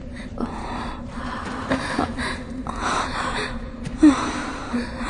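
A woman's gasping, panting breaths, several in a row, with one sharper, louder gasp about three and a half seconds in.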